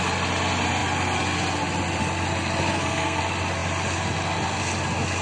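Steady engine drone with a constant low hum and an even hiss of water and wind over it.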